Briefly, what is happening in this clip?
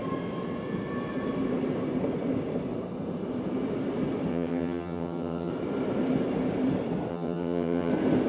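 ED250 Pendolino electric multiple unit running past on the nearest track.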